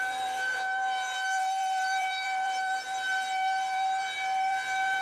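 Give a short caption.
Federal Signal 2001-SRN electromechanical outdoor warning siren holding a steady single-tone alert signal during a routine test. Its horn is rotating, so the loud tone swells and dips slightly as it turns.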